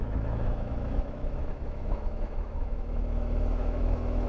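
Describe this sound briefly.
BMW R1250 GS boxer-twin engine running at low town speed, heard from on the bike along with road noise.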